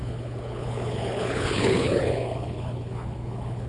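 Wheels rolling past on an asphalt road: a rushing sound that swells to a peak about two seconds in and then fades away, over a steady low hum.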